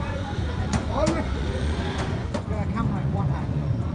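Busy street ambience: unintelligible background voices over a steady low rumble of traffic, with a few sharp clicks about a second in and again after two and a half seconds.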